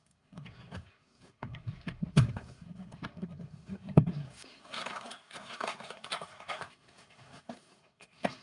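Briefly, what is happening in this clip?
Hands handling small plastic parts and their packaging against a wardrobe's panels: irregular taps, clicks and crinkles, stopping and starting with short pauses.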